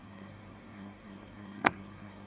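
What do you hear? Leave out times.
Computer keyboard keystrokes as code is typed.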